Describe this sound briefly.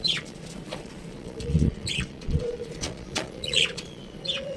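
Budgerigars chirping and twittering in many short high calls, with wing flapping and fluttering between them.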